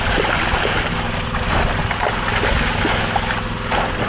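Seawater splashing and churning at the surface as squid thrash and jump beside the boat, with a few sharp splashes over a soft wash. A steady low hum runs underneath.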